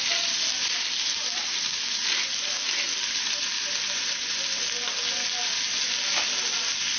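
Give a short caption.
Thinly sliced beef sizzling in a small pan over a gas flame.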